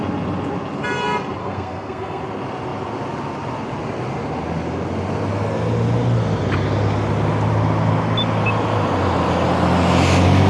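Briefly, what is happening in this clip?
Sur-Ron electric dirt bike's motor whining steadily at speed.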